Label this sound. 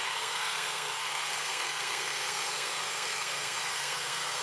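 ambient noise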